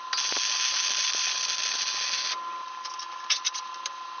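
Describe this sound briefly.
Electric arc welding on steel angle.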